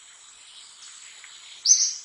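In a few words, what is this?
bird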